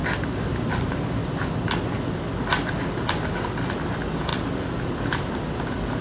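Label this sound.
glue gun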